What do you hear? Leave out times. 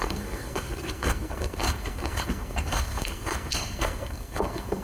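Close-miked eating: several people chewing and taking crunchy bites of young radish kimchi noodles and side dishes, with many short clicks throughout.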